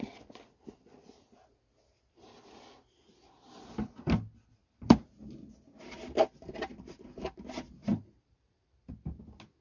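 Unboxing handling noises: a rigid cardboard gift box knocking and scraping on a wooden floor and a cotton dust bag rustling as it is pulled out, with a string of irregular knocks, the sharpest about five seconds in.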